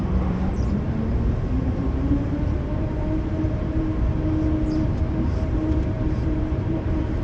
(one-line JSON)
{"title": "Calgary International Airport, Calgary, AB, Canada - Baggage Carousel", "date": "2015-12-06 18:40:00", "description": "Black squeaky rubber against stainless steel. Baggage claim carousel #4 with no baggage on it. Zoom H4n Recorder", "latitude": "51.13", "longitude": "-114.01", "altitude": "1094", "timezone": "America/Edmonton"}